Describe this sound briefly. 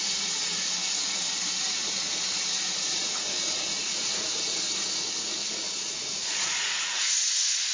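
BR Standard Class 4MT 2-6-4 tank engine No. 80072 starting a train.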